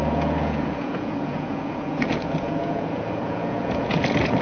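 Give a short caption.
Opel Insignia 2.0 CDTI four-cylinder turbodiesel and road noise heard from inside the cabin while driving.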